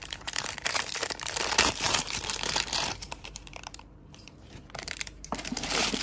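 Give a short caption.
Pink foil blind-bag wrappers of L.O.L. Surprise pet toys crinkling and tearing as they are pulled open by hand, in irregular bursts with short pauses.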